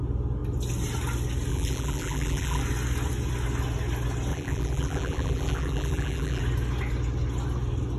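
Wort poured in a steady stream from a stainless steel pot into another pot, starting about half a second in.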